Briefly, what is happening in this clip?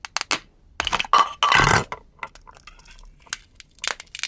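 Velcro ripping apart as a knife cuts through toy plastic fruits and vegetables whose halves are held together by Velcro: a long series of short crackling tears with pauses between, with plastic pieces clicking as they are set down.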